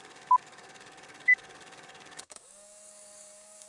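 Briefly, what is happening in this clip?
Film-leader countdown beeps.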